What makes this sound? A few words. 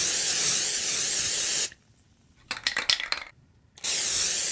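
spray can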